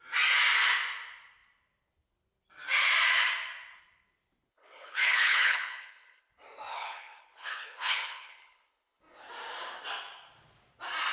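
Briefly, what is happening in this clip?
Green-winged macaw squawking.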